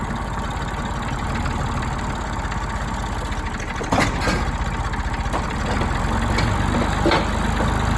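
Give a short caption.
Massey Ferguson MF35 tractor engine running steadily while its front loader works.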